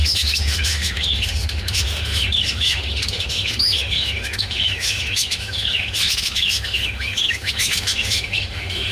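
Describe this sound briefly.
Budgerigars chattering: a continuous fast warble of chirps and squawks, the courtship chatter of a pair at mating time. A steady low hum runs underneath.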